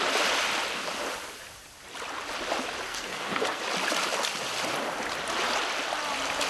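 Small waves lapping and washing onto a sandy shore in gentle swells, with a short lull about one and a half seconds in.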